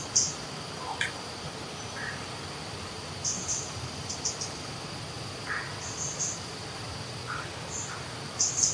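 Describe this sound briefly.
Insects droning steadily at a high pitch.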